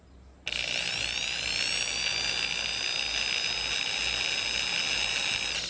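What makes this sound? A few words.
electric drill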